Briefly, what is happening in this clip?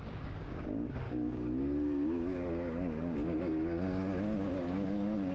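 Enduro dirt-bike engine heard from on board, revving up and down continuously as the rider accelerates and shifts along a rough trail.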